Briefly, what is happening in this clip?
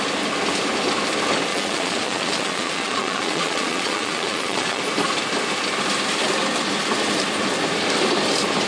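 Steady noise inside a moving car's cabin in the rain: rain on the roof and windshield and tyres on the wet road, with a few sharp ticks.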